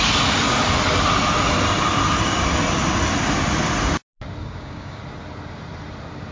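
HŽ series 1142 electric locomotive passing close by: a loud rushing of wheels and running gear with a faint steady hum in it. It cuts off abruptly about three and a half seconds in, leaving a much quieter steady background hum.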